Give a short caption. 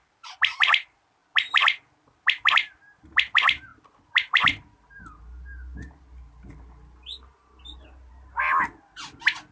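Quails (batair) calling.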